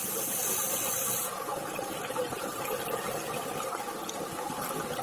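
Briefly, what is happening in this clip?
Scuba diver breathing through a regulator underwater.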